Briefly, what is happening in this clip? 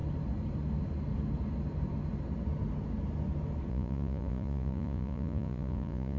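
Steady low rumble of a Boeing 737-800 heard from inside its cabin while on the ground: the CFM56 engines at idle and the cabin air supply, with faint steady whining tones above the rumble.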